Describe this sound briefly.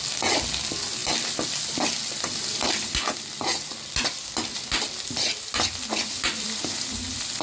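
Metal spatula scraping and knocking against a frying pan as shredded cabbage, onion and green chilli are stir-fried on high flame, over a steady sizzle.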